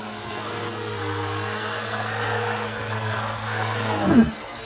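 Bissell Helix upright vacuum cleaner running over carpet with a steady motor hum and rushing air. Near the end its pitch dips and swings, with one brief loud surge.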